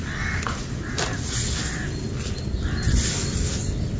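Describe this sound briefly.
Wet sand being squeezed and crumbled by hand in a plastic tub.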